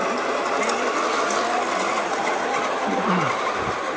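1/10 scale RC Land Rover Defender crawler driving through sand: the small electric motor and drivetrain gears whine, rising and falling in pitch, with scattered light ticks.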